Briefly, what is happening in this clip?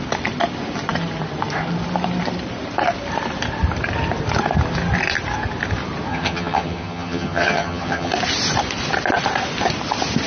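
Rottweiler gnawing a raw pork bone.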